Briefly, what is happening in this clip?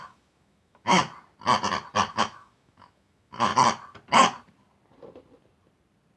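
Bursts of pig-like oinks and squeals voicing the toy pigs, in quick groups with short pauses between.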